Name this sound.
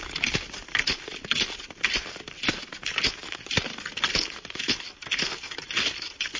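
snow crunching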